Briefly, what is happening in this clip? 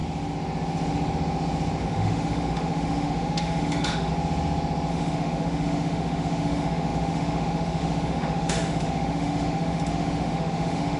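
A steady machine hum with several held tones, one of them pulsing, and a couple of faint metal clicks as a motorcycle exhaust pipe is handled and fitted.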